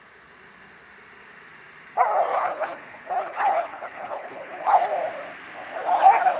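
Male dogs in a scuffle, barking and yelping in a run of short, loud bursts that begins about two and a half seconds in.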